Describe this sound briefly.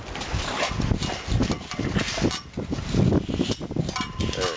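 Chain-link kennel fence and metal gate rattling and clinking as excited dogs jump up against the wire.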